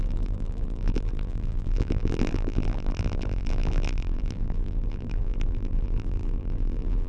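Bicycle rolling over a cobblestone street: a steady rumble with dense rattling and clicking as the wheels ride over the stones, busiest about one and a half to three and a half seconds in.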